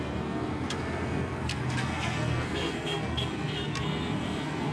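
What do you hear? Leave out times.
Samosas sizzling as they deep-fry in a karahi of hot oil, with street traffic and vehicle engines running close by and voices in the background.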